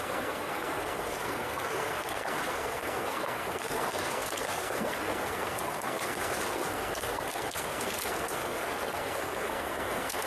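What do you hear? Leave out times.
Shallow river riffle running steadily over rocks.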